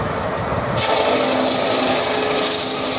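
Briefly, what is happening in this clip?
Circular saw blade on a steam traction engine's belt-driven saw bench, spinning free with a thin high whine.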